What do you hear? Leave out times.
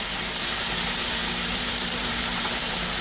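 Skin-on chicken pieces sizzling steadily as they brown in an electric skillet, with a low steady hum underneath.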